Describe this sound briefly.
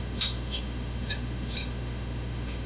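Metal spoon clinking and scraping against a plate while minced meat is scraped off it into a plastic bowl: a scattered series of short, sharp clinks.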